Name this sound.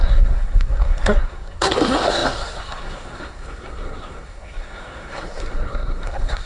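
splash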